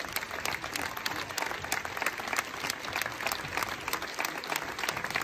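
Theatre audience applauding: dense, steady clapping from many hands, with sharper individual claps close by.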